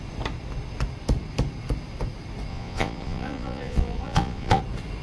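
Knife cutting slits into a whole raw lamb carcass on a steel tray: a string of irregular sharp taps and knocks, about a dozen, the loudest a little past the middle and near the end.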